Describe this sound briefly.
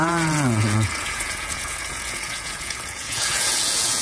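Masala-coated river fish frying in hot oil.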